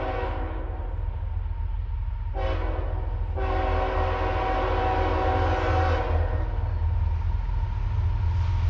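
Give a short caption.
Multi-chime air horn of an approaching CSX freight locomotive sounding the grade-crossing signal: two long blasts, one short, and one long. Under the horn is a low rumble of the train that grows louder as it nears.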